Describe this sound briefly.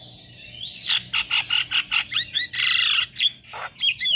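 Male Javan myna chattering and singing: fast runs of clicks, sweeping whistles and harsh squawky notes, broken by a few short pauses.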